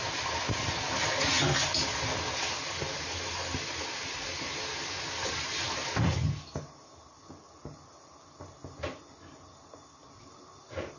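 Pot of seasoned fish stock bubbling on the stove: a steady hiss of simmering liquid with an occasional pop. About six and a half seconds in there is a louder knock, and then the sound drops to near quiet with a few faint clicks.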